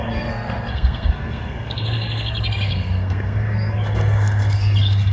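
Small birds calling outdoors: short chirps and quick rattling trills, several times over. A low steady hum runs underneath and grows a little louder partway through.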